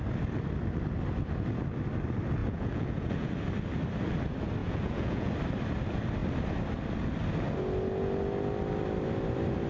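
Ducati Multistrada 950 motorcycle at road speed, heard from a handlebar-mounted camera: a loud, steady wind rush mixed with engine noise. About seven and a half seconds in, a pitched engine note stands out and rises slightly for about two seconds as the bike speeds up.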